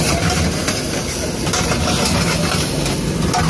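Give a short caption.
Chowmein noodles sizzling and hissing in a hot wok over a gas burner, with a metal spatula scraping and clanking against the pan a few times as they are stir-fried.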